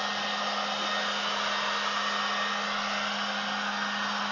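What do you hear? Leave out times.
Wild Badger 20-volt brushless cordless leaf blower running with a steady motor whine and rushing air.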